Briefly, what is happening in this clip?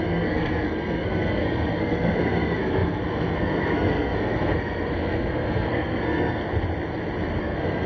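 Steady rush of rain and road noise heard from inside a car driving through a heavy thunderstorm downpour.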